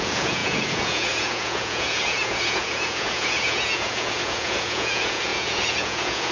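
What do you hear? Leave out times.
Wind and water rushing on the deck of a moving paddle boat.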